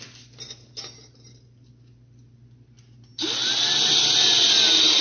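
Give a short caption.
Cordless drill driving a short Phillips screw through a metal corner bracket into a wooden frame. A few light handling clicks.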